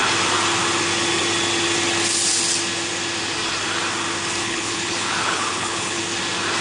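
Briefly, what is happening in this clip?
1987 Hoover Sensotronic S3360 cylinder vacuum cleaner running with a steady motor whine and rush of suction air.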